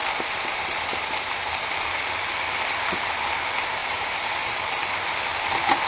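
Tomato sauce sizzling steadily in a frying pan on the stove, with a few faint pops.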